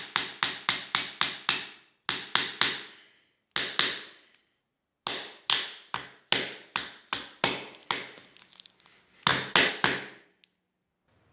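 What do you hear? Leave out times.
Small hammer driving small nails into a wooden base to pin down the feet of a wire armature.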